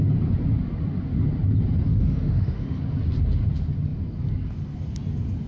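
Thunder rolling: a loud, low rumble that comes on suddenly, swells and falls unevenly, then slowly fades.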